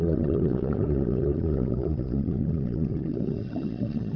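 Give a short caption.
Muffled underwater rumble and gurgling of scuba divers' exhaust bubbles, heard through a camera's waterproof housing.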